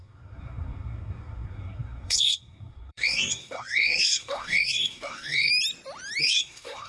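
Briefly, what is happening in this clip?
A featherless parrot gives three short, shrill squawks.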